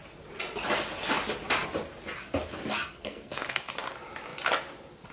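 A child's hands crinkling a plastic pack of flushable wet wipes and pulling out a wipe: irregular rustles and light clicks, starting about half a second in.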